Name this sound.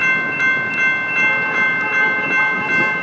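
crossing bell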